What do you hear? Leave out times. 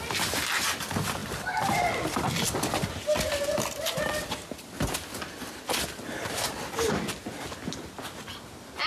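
Irregular footsteps, knocks and shoe scuffs of hikers climbing down a metal ladder and scrambling over sandstone boulders and sand.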